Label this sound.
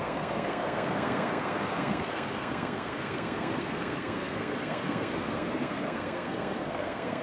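ocean waves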